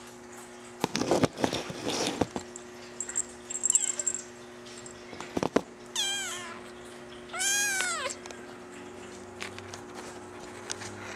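Maine Coon kitten meowing twice, about six seconds in: two high calls a little over a second apart, each falling in pitch at the end. Earlier, a loud cluster of knocks and scuffles is the loudest sound, over a faint steady hum.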